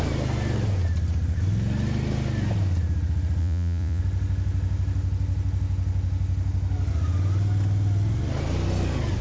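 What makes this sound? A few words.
ATV engine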